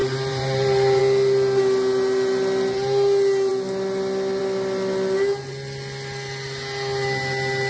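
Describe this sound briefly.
A Taig CNC mill with a BT30 spindle and 1200 W motor is milling metal with a half-inch three-flute end mill at about 7800 RPM, giving a loud, steady, pitched cutting whine.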